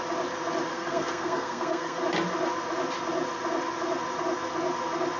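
Valve seat cutting machine running, its spinning cutter machining a newly installed hardened exhaust valve seat in a Pontiac 455 cylinder head: a steady whir that pulses evenly, with a single sharp click about two seconds in.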